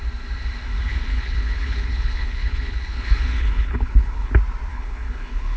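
Wind buffeting the microphone of a handheld action camera in flight under a tandem paraglider: a steady low rumble with a rushing hiss over it. Two or three sharp knocks come about three and a half to four and a half seconds in.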